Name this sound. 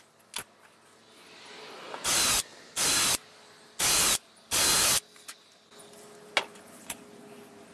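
spray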